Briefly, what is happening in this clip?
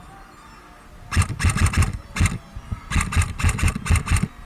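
Airsoft rifle firing in short rapid bursts.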